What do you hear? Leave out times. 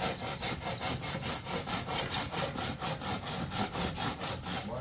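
Hand saw cutting through a tree branch with quick back-and-forth strokes.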